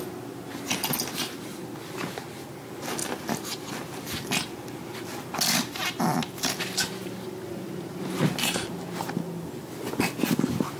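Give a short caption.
Small Chihuahua–pug mix dog playing and wrestling with a hand on a cushioned dog bed: irregular short bursts of play noise with low play growls, mixed with rustling of the bed cover.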